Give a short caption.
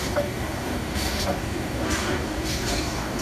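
Mazak Multiplex 6200Y CNC lathe running with a steady low hum, with a few sharp clicks and several short hisses.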